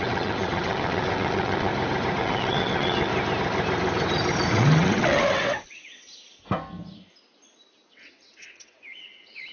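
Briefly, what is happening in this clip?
Tractor engine running steadily.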